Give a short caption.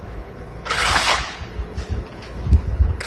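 Three brief swishing hisses and a few low thumps from movement at a handheld phone's microphone.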